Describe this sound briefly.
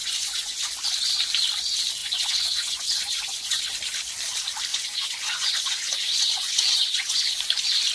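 Water trickling steadily into a garden pond, a continuous hiss that swells and fades a little.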